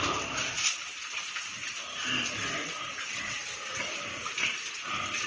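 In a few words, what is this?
pigs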